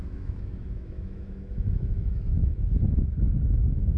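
Wind rumbling on the microphone, with the faint steady hum of a boat engine that fades about halfway through.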